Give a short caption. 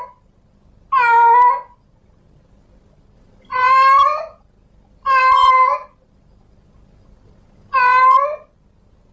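A tomcat in heat meowing over and over.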